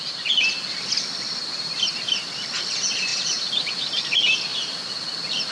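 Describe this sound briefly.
A steady, high, unbroken insect drone, with many short, high bird chirps scattered over it. A few chirps are louder than the rest.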